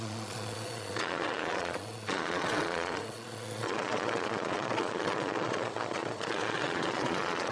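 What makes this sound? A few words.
vacuum cleaner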